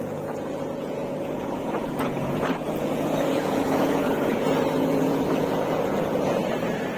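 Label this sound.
backhoe loader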